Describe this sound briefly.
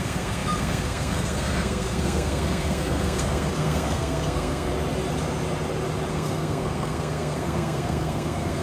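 City street traffic noise: vehicle engines running and cars passing in a steady wash.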